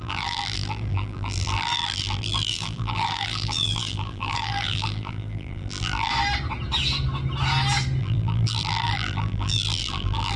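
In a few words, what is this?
chicken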